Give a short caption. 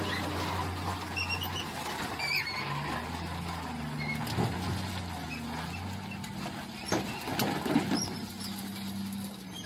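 Diesel engine of a Tata tipper truck labouring through a deep mud pit, its note rising and falling as it crawls.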